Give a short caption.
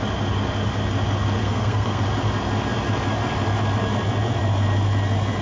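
Beko WM74155LS washing machine moving from tumbling into a spin.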